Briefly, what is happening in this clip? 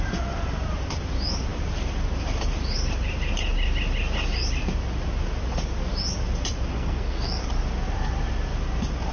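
Small birds chirping.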